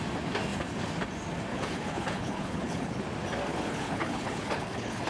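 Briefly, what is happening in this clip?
Freight train cars (covered hoppers, tank cars, boxcars) rolling past at low speed, their steel wheels on the rails making a steady rumble and clatter.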